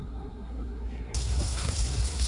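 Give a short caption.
Meat, scallops and vegetables sizzling on a barbecue grill.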